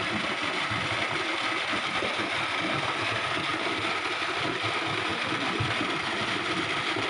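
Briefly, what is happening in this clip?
Steady rush of a waterfall pouring into a rock pool, falling water splashing close to the microphone.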